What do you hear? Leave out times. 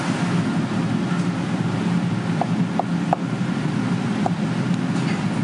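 Kitchen knife chopping mushrooms on a wooden cutting board.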